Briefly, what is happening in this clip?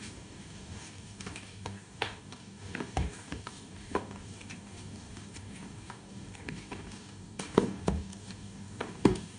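Reformed gym chalk being crushed and crumbled by hand in a plastic tub: irregular dry crunches and crumbling.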